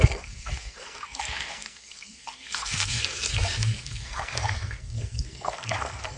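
Water splashing and trickling as a small fish is scooped into a landing net and lifted, water running out through the mesh.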